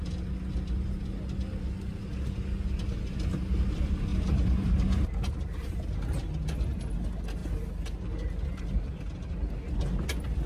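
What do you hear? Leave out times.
A car driving slowly over a rough dirt road: a low engine rumble with a steady hum, and many knocks and rattles as it goes over stones and ruts.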